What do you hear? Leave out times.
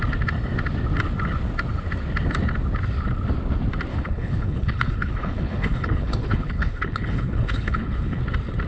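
Wind rushing over the microphone of a camera riding on a moving bicycle, with steady rolling noise and scattered light clicks and rattles throughout.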